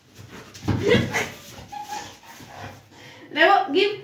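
A Rottweiler vocalizing in short bursts, loudest about a second in, with a brief thin whine-like tone a second later.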